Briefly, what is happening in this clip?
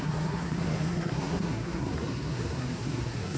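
Steady street traffic: car and motorcycle engines running with a continuous low drone.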